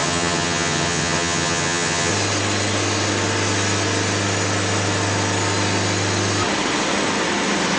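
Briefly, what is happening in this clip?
Machinery running steadily with a low hum, the sound shifting abruptly several times.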